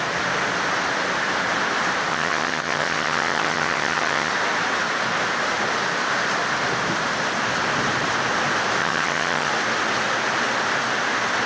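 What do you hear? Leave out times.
Heavy rain pouring down steadily onto puddled ground, with runoff streaming off a roof edge.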